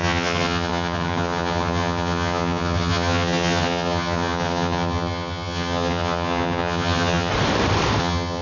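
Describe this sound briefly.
Small waves breaking and washing up a sandy beach.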